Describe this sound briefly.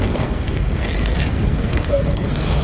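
A cat crunching dry kibble: faint, irregular crisp clicks of chewing over a low background rumble.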